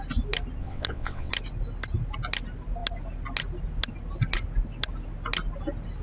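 Regular ticking, about two sharp ticks a second, that stops shortly before the end, over a steady low hum.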